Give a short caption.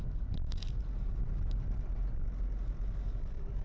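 Car driving along, heard from inside the cabin: a steady low rumble of road and engine noise.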